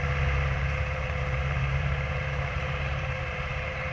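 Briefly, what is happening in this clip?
Farm tractor's diesel engine running steadily under load as it pulls a disc harrow, a continuous hum that gradually grows fainter.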